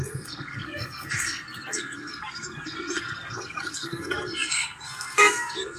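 A large flock of pigeons cooing, with many short bird chirps over them. A brief, louder pitched sound stands out about three-quarters of the way through.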